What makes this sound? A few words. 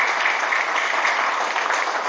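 applause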